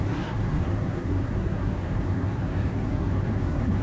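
A steady low background hum.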